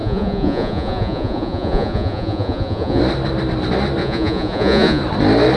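Small 50 cc two-stroke moped engine (1992 Aprilia Classic 50 Custom) running at low speed, with a few short rising revs in the second half, over voices of people close by. A thin steady high whine sits above it.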